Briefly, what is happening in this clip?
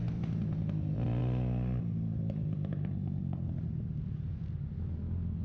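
Dirt bike engines revving and passing by several times, the pitch rising and falling with each pass.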